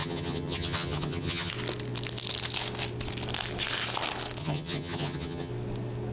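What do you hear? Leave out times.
Crinkling and crackling of a shiny trading-card pack wrapper being handled and opened, with cards handled between the fingers.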